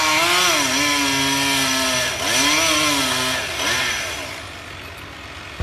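Chainsaw running at high revs, its pitch dipping under load and climbing back twice as it cuts into the pine trunk, then dying away over the last two seconds. A heavy thud near the end.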